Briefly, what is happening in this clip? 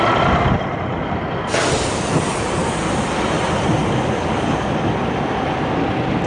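Heavy-truck diesel engine, the Caterpillar 3406B in a 1984 Peterbilt 362 cabover, idling steadily.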